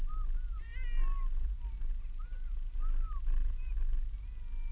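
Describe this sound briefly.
Low rumble of a car driving, heard inside the cabin, under many short high-pitched calls that rise and fall in pitch, several overlapping at different pitches.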